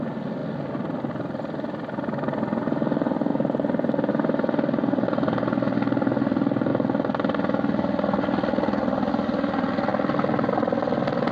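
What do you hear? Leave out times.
Helicopter flying in with a load slung beneath it on a long line, its rotor and engine growing steadily louder as it approaches.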